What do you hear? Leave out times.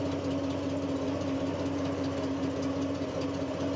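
Daimler Ferret armoured car's Rolls-Royce B60 six-cylinder petrol engine idling steadily.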